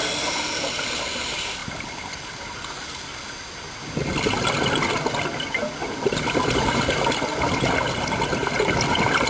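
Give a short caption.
Scuba diver breathing underwater through a regulator.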